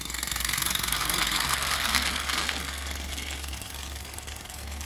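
Garden-scale model train running through a tunnel and out onto the track, its wheels rumbling on the rails over a steady low hum. Voices can be heard in the background.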